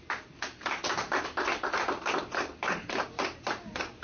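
A small group of people applauding, with separate claps clearly audible. It starts about a third of a second in and runs on.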